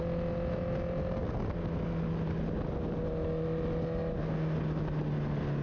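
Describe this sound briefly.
Motorcycle engine running at cruising speed under wind noise.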